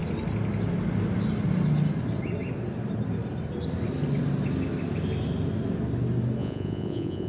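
Steady low background hum and hiss with a few faint, short bird chirps.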